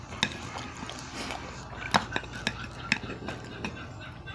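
Eating at a table: chewing with scattered sharp clicks of a metal spoon and chopsticks against plates and foil trays.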